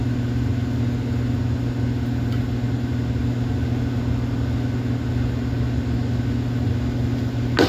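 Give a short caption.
Steady low hum in a workshop, with light handling sounds as wiring is pushed into a plastic headlight housing.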